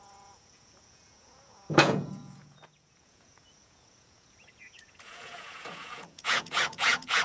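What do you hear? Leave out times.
Cordless drill driving screws into the wooden bed-rail stake boards in short trigger bursts.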